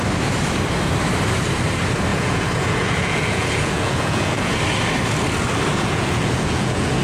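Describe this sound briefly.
Steady noise of city traffic, with wind on the microphone.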